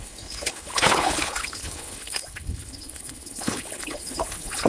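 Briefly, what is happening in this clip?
A Border Collie splashing and sloshing about in a water-filled stock tank as it paws and noses in the water.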